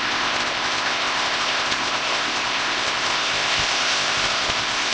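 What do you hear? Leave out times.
Zeus Fireworks Crazy Cone Fountain burning.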